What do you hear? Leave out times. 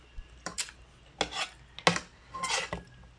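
Metal spoon and fork clinking and scraping against a ceramic plate while eating, about eight short clatters, a few of them ringing briefly.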